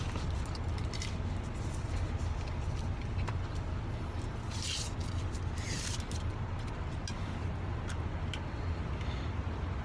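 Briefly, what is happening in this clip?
Steady low rumble of a vehicle's engine idling, heard inside the cab, with a few short rustles and clicks.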